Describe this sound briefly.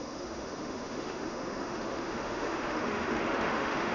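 Coupled E5 and E6 series Shinkansen train passing at speed on a viaduct.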